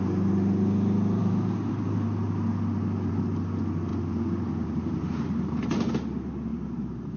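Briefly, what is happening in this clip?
Turbocharged 2.5-litre flat-four of a Subaru WRX running under light throttle, heard from inside the cabin.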